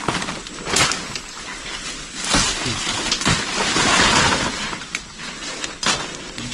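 Footsteps through dry leaf litter and brush, with sharp cracks of twigs snapping underfoot about once a second and a longer rustle of leaves about halfway through.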